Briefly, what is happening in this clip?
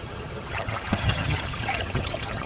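Cow moose feeding in shallow water with her head under.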